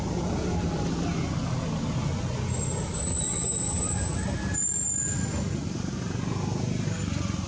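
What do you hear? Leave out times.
A steady low rumble of motor traffic.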